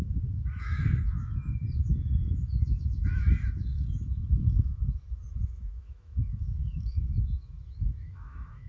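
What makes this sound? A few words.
birds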